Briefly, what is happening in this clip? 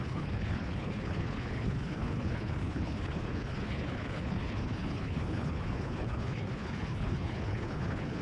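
Light homebuilt airplane in level flight: steady engine drone under a heavy rush of wind on the camera microphone.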